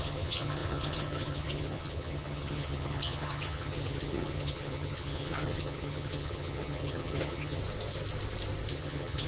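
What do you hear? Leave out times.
Batter-coated bread pakoras deep-frying in hot oil in a kadhai: a steady sizzle with lots of small crackles, over a steady low hum.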